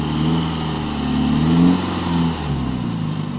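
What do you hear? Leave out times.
Pickup truck engine revving in about seven repeated bursts, each rising and falling in pitch with lower idling between, as the truck tries to drive out of slippery mud where it is nearly stuck.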